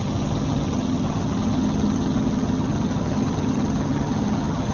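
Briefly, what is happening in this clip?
Light aircraft's piston engine and propeller running with a loud, steady low drone.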